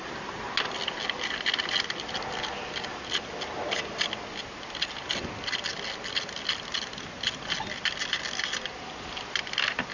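Metal hand tools clicking and clinking: a socket extension being worked around the engine's ignition coils, with many short irregular metallic clicks that are thickest through the middle.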